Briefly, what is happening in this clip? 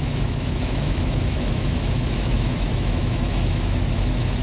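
Toyota Kijang Kapsul LGX heard from inside the cabin while driving through heavy rain: a steady engine rumble with the hiss of tyres on a flooded road and rain on the body.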